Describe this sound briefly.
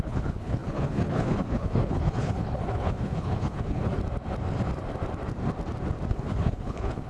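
Wind noise on the microphone and road traffic noise while riding an electric bike along a street, a steady low rushing that rises and falls.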